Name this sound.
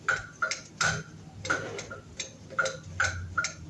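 screw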